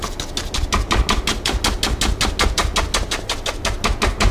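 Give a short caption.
A 2.5-inch paint brush being tapped rapidly against a stretched canvas on an easel, laying in tree foliage.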